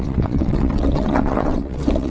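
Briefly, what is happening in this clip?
Mountain bike rolling down a rough dirt-and-rock trail: a steady rumble of tyres and wind on the microphone, with frequent small knocks and rattles as the bike goes over bumps.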